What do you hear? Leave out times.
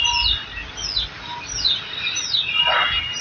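Birds chirping faintly in the trees: a steady run of quick, downward-sweeping chirps, with a few longer held whistling notes, over a low uneven rumble.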